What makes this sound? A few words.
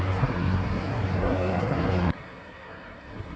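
diesel engine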